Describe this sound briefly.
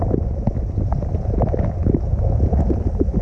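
Dishwasher spray arms jetting water over the dishes and onto the GoPro's housing during the wash cycle, heard from inside the tub: a steady, muffled rushing and spattering over a low rumble, with many small ticks of drops striking.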